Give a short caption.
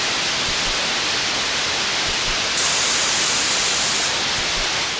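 Steady hiss like static or rushing air, with a few faint ticks.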